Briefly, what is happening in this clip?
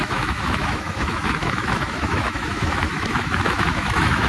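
Steady rush of wind buffeting the microphone of a motorcycle ridden at about 106 km/h, a dense hiss that fluctuates in loudness, with no engine note standing out.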